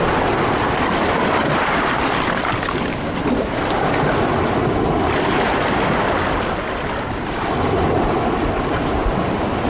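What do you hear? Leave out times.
Sea surf.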